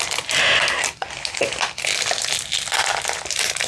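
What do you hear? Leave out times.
Cardboard box and packaging crinkling and rustling in handling as a tightly wedged toolkit is pulled and worked out of a long cardboard kit box. There are irregular scrapes and clicks.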